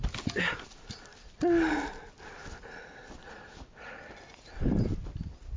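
A man's short grunts of effort while jumping, about half a second and one and a half seconds in, mixed with thumps of landing and rustling knocks from a handheld camera. A heavier low thud comes near the end.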